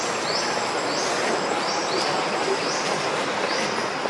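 Forest ambience: a steady insect hiss with a faint high tone, and a high call repeating about once a second, each a quick rise into a short held note.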